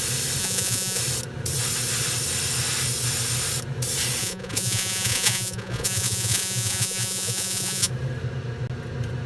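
Airbrush spraying paint in a run of trigger pulls: a loud steady hiss with brief breaks, which stops a little over a second before the end. A steady low hum runs underneath.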